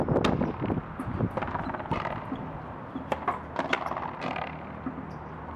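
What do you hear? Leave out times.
Frontón racket rally.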